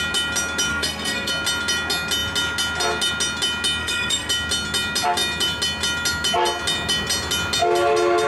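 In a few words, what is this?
passenger train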